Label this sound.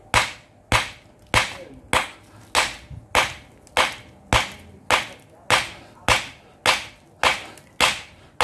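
hammer on rock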